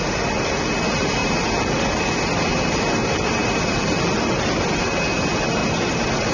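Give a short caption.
UV ink curing dryer on an automatic screen printing line running: a steady rushing machine noise with a faint high-pitched whine held throughout.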